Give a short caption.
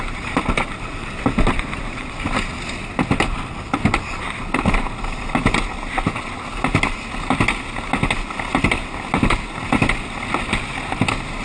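Alpine slide sled running fast down its chute: a steady rumbling scrape broken by frequent irregular knocks and clatters.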